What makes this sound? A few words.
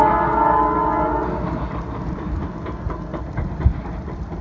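train horn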